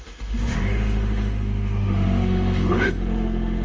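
Fiat 500 Abarth's 1.4-litre turbocharged four-cylinder, breathing through a Record Monza active exhaust, starting up with a sudden loud burst under half a second in. It then settles into a steady, loud idle, heard from inside the cabin.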